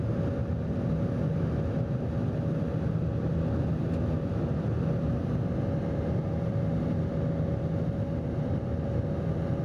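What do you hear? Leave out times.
Airbus A319 passenger cabin during the climb after takeoff: the jet engines and airflow make a steady low rumble with a constant hum on top, unchanging throughout.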